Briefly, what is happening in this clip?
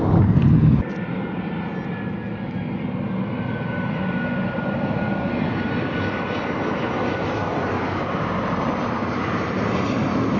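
Jet airliner engines, several aircraft in turn.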